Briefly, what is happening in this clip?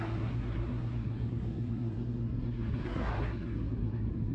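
Boat engine running steadily with a low hum, while water splashes in three short rushes.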